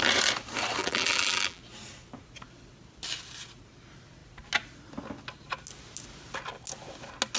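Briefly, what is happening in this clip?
Pennies (Lincoln cents) clinking on a wooden table as a paper coin roll is emptied.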